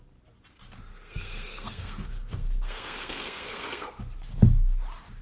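Sketchbook paper pages rustling as they are leafed through, then a single thump about three-quarters of the way through as the pages are laid down flat.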